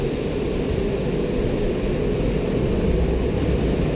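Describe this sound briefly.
Log flume ride heard from aboard the boat.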